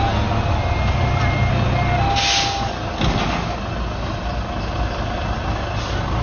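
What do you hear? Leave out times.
Loaded dump truck's diesel engine running low and steady as it manoeuvres.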